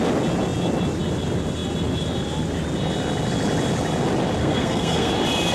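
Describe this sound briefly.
Several motorcycle engines running in a group ride, their pitch rising and falling with the throttle, over steady rushing wind noise from the riding bike.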